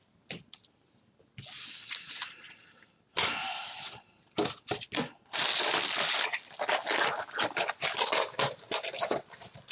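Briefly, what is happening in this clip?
Trading cards and crinkly foil booster-pack wrappers being handled and gathered up: an uneven run of rustling and crackling bursts.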